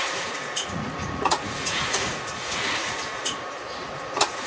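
Semi-automatic mini screen-printing machine for plastic cups running its motor-driven cycle after a single press: a motor starts up about a second in, with a rhythmic rasping roughly once a second. Sharp clicks come about one and a half seconds in and again near the end.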